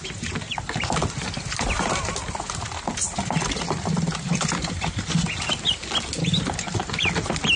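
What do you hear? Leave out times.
Ducklings peeping over and over in short, overlapping calls, with scratchy rustling and pattering from the brood moving about.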